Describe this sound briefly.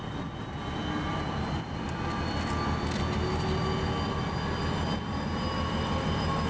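SNCB Class 77 diesel-hydraulic locomotive hauling double-deck coaches past at low speed: a steady diesel throb with a whine that rises slowly in pitch.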